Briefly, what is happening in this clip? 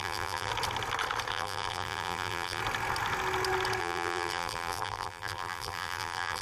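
29er mountain bike rolling fast over a loose gravel trail: steady tyre crunch and wind rumble on a GoPro microphone.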